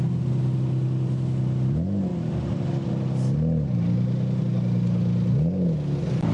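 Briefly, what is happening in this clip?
Performance car engines revving and accelerating away one after another, the pitch climbing and dropping through gear changes.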